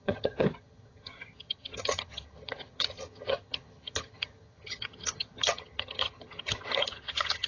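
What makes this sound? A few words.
plastic wrap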